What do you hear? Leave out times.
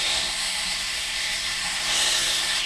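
Electric hair clipper starting with a click and buzzing steadily as it is run over a man's scalp.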